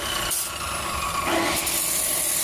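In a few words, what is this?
chop saw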